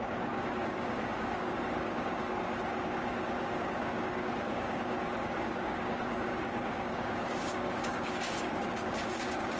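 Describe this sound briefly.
Mitsubishi Fuso Aero Star (2PG-MP38FK) city bus heard from inside the cabin, its diesel engine running at an even, unchanging speed with a steady hum.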